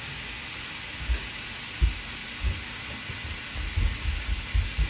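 Tomato sauce frying in a pan with a faint steady sizzle, and a run of soft low thumps, most of them in the second half, as black pepper is shaken in over it.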